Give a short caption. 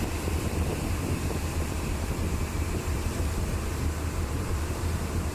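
A boat's engine running with a steady low drone under a constant rushing noise, unchanged throughout.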